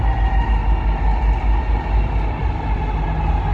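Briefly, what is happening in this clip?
Dubai Metro train running at speed, heard from inside the carriage: a steady rumble with a whine over it.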